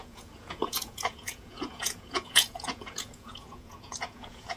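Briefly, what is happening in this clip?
Close-miked wet chewing and lip-smacking of soft yam fufu with egusi soup eaten by hand.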